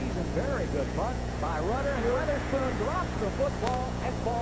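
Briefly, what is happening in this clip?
A person's voice talking, with no clear words, over a steady low electrical hum.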